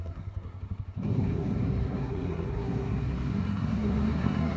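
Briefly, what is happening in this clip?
Small motor vehicle's engine running under way, its pitch rising and falling as the throttle is opened and eased, with four brief drops in sound where it comes off the throttle.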